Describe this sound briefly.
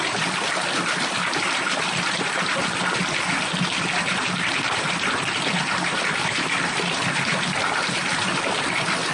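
Stream water trickling and flowing steadily, an even rushing sound with no breaks.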